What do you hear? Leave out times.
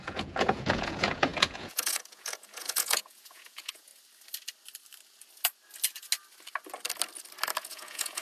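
Small metallic clicks and jingling rattles from hand tools and parts being worked around a steering column's ignition lock cylinder.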